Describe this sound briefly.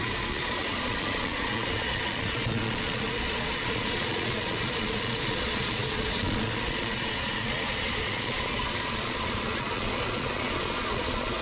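Steam-driven air brake pump on a 1947 Hudswell Clarke tank engine running at a standstill: a steady hiss.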